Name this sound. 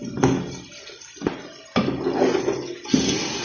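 stirring pot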